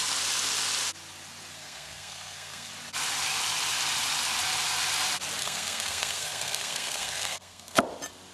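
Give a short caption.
Marinated chicken pieces sizzling in hot olive oil in a frying pan, in loud stretches that start and stop abruptly.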